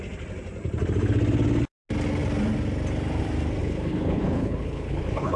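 Gasoline golf cart engine running steadily, broken by two brief cuts to silence, one near the start and one about one and a half seconds in.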